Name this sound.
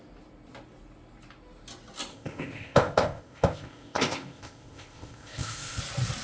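water splashing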